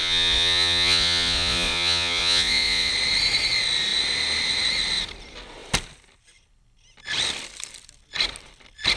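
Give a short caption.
HPI E-Firestorm Flux electric RC truck driven in bursts: its brushless motor and gears whine high under throttle.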